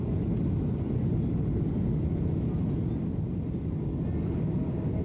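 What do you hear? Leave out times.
Steady jet engine and airflow noise of a Ryanair Boeing 737-800 heard from inside the cabin during the climb after take-off: a loud, even low rumble with faint steady engine tones above it.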